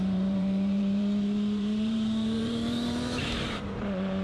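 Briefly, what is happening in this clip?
Tuned Toyota Supra MK4's turbocharged engine accelerating through the gears: the engine note climbs steadily in three pulls.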